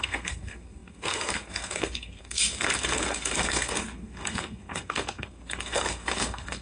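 Clear plastic packaging bag crinkling in short, irregular bursts as it is handled and cut open with a box cutter, with one sharp click a little over two seconds in.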